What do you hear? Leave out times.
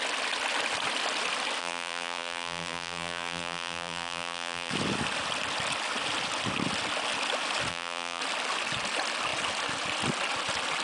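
Shallow mountain creek running over rocks: a steady rushing, babbling hiss of water.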